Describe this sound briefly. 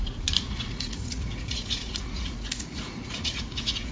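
Cooked crab leg being pulled apart by hand to get the meat out: scattered small clicks and cracks of shell, with soft squishes of meat.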